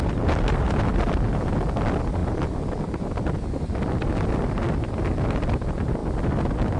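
Strong storm wind buffeting the microphone: a loud, continuous low rumble with crackling gusts, over the sound of heavy surf breaking on the beach.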